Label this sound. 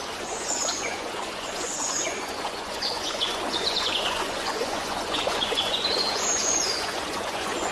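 songbirds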